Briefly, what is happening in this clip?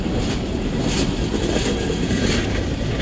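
Railroad cars rolling past at close range, their steel wheels rumbling steadily on the rails.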